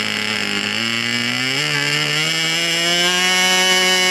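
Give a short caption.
Small two-stroke model airplane engine running on the ground with its propeller spinning, while its carburettor is being adjusted.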